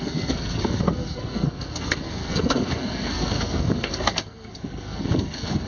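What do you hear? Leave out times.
Wind buffeting the microphone over choppy sea water sloshing against a fishing boat's hull, a steady low rumble with a few short sharp ticks scattered through it.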